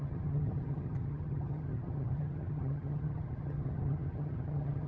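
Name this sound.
car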